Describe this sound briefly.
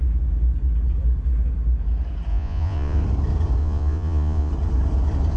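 Union Pacific diesel-electric locomotive's engine idling with a steady low rumble.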